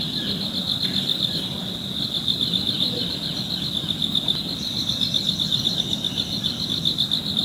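An insect, cricket-like, trilling steadily at a high pitch, a fast pulsing buzz without a break. A brief click at the very start.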